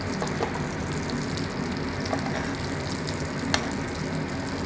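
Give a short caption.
Hot foaming butter sizzling steadily in a pan while a fish fillet is basted. A few sharp clicks come from the metal basting spoon touching the pan.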